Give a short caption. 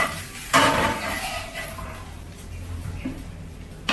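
Wooden spatula knocking against a nonstick frying pan as an egg-and-vegetable omelette is pushed and shaped: about half a dozen sharp knocks with a brief ring.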